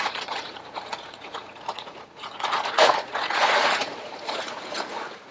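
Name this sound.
paper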